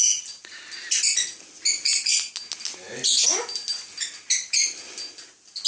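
White cockatoo chattering in a quick string of short, high, squeaky calls, with one lower sliding call a little past the middle.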